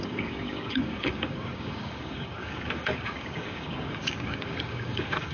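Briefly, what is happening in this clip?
Fishing gear handled in a wooden canoe: a few sharp knocks and clicks against the boat.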